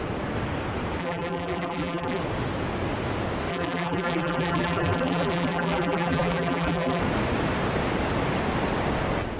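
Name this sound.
ocean waves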